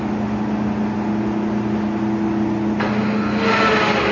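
Acra/Leader 17-inch by 55-inch engine lathe running with a steady motor and gear hum. About three seconds in, a louder whirring with a gliding whine rises for about a second and a half.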